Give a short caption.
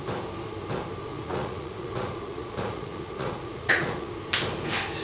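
12 V diesel air heater running.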